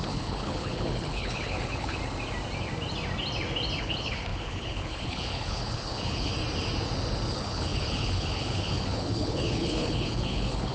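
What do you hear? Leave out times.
Outdoor summer ambience: a steady high drone of insects over a low background rumble.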